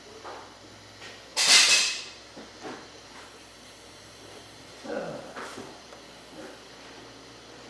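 Small handling and rubbing noises from working a crimped wire terminal and its insulation sleeve by hand. One short, loud rush of hiss-like noise comes about one and a half seconds in.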